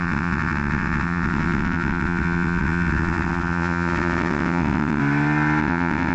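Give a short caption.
Ducati 1299 Panigale S's V-twin engine under hard riding on a race track, its pitch climbing and sinking with the throttle, with several sudden drops in pitch at gear changes. Heard from an onboard camera behind the fairing, over a steady wind rush.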